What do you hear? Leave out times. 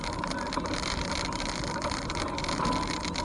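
A bicycle riding along: steady wind and rolling noise on the microphone.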